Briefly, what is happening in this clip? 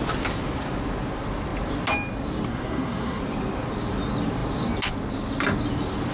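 A few sharp clicks or knocks over a steady low hiss.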